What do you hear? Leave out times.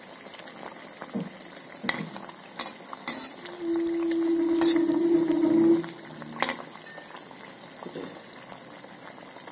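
Kandharappam batter deep-frying in hot oil in a steel kadai: a steady sizzle, with scattered clinks of a metal ladle or slotted spoon against the pan.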